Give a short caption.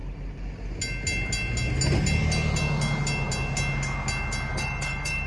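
CSX diesel freight locomotives approaching out of sight.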